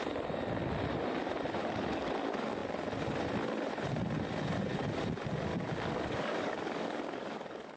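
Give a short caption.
Light helicopter, a Eurocopter EC120 Colibri, hovering and setting down on a helipad with its rotor running steadily.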